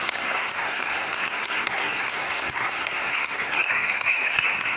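Audience clapping, dense and sustained, with hands clapping close by. A short high-pitched wavering sound rises above the clapping about four seconds in.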